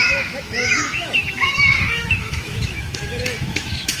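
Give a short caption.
Children's voices calling and chattering in high-pitched, rising and falling calls.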